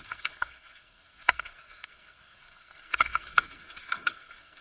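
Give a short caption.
29er mountain bike rattling over a rocky dirt trail: a stream of irregular sharp clicks and clatter as the bike jolts over stones and roots.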